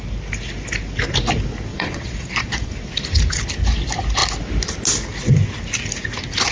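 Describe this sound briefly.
Clear glitter slime being stretched and squeezed by hand, making scattered sticky clicks and pops.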